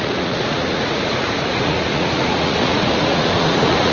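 Distant roar of four F-16 Fighting Falcon jets, a steady rushing noise that slowly swells toward the end.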